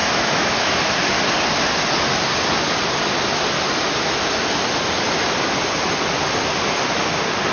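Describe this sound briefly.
Waterfall cascading down rock into a pool.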